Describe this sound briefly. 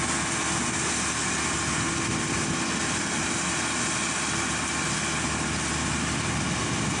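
Tractor engine running steadily under load while it pulls and drives a small round straw baler, the machinery making a continuous hissing mechanical noise.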